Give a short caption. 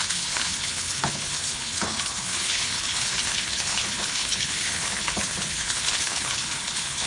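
Raw shrimp in hot oil in a wok with fried garlic.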